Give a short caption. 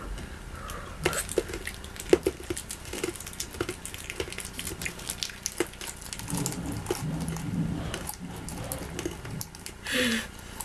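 Scattered small wet clicks and smacks of two people sucking sour hard candies.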